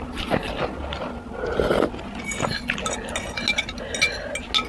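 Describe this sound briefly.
Close-up eating sounds: a person chewing and biting a mouthful of noodles, in irregular short bursts with a few sharper clicks.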